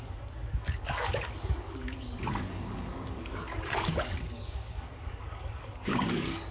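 Water splashing in a small tank as a hand slaps and stirs the surface, in several separate splashes.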